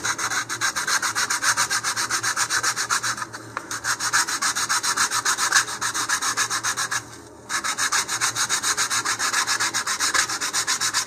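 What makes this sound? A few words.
sandpaper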